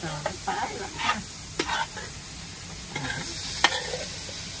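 Metal spoon stirring and scraping chicken and diced vegetables in a large metal pot, with sharp clinks of the spoon against the pot about two seconds in and again near four seconds. The food sizzles quietly underneath as it sautés.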